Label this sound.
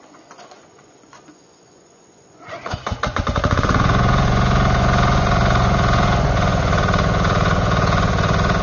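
tractor engine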